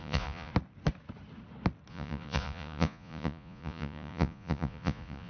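Aerial firework shells bursting in quick, irregular succession: about a dozen sharp bangs over a continuous background hiss.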